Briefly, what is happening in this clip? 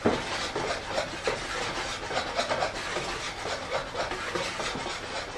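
Chiffon cake batter being mixed by hand in a bowl.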